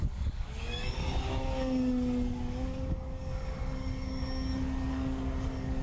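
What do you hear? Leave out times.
Electric motor and propeller of an FMS Pitts 1400 mm RC biplane on a close flyby.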